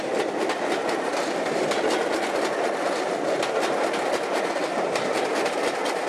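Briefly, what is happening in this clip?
Steam train running, with rapid, even exhaust beats from a working steam locomotive.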